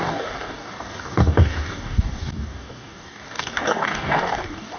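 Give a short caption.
Kayak paddle strokes.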